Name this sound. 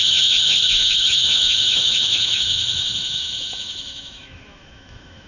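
insects, birds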